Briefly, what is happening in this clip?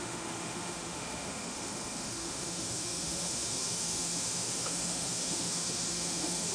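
Steady hum and whir of a powered-up Kitamura MYCENTER 0 vertical machining center standing idle, with several steady tones over the machine noise.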